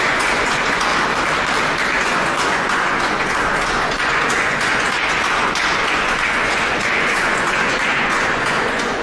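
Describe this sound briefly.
Audience applauding in a large stone church, heard from high up in the gallery; the clapping slowly dies away.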